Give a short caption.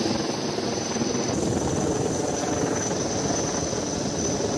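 Helicopter hovering close overhead during a rescue hoist.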